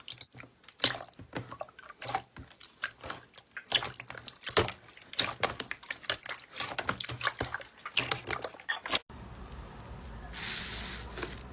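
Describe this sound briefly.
Slime being squished and poked by hand, in three parts.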